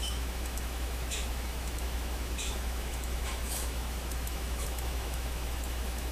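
Computer mouse clicks, short sharp ticks about once a second, over a steady low electrical hum. A brief louder noise comes near the end.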